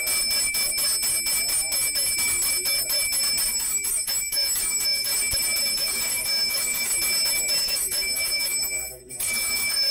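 Puja hand bell (ghanti) rung continuously with fast, even strokes, its bright ringing tones sustained throughout. It stops for a moment near the end, then starts again.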